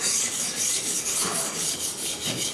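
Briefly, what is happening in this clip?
Small hand-held sharpening stone stroked rapidly back and forth along a katana's steel blade, stone scraping on steel in quick repeated strokes.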